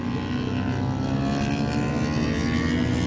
Silverstone Circuit, Towcester, UK - British Motorcycle Grand Prix 2018 ... moto three ...
British Motorcycle Grand Prix ... moto three ... free practice two ... lavalier mics clipped to a sandwich box ...
24 August 2018, 13:10